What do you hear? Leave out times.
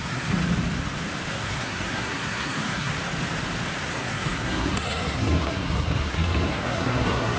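Steady heavy rain from a summer thunderstorm.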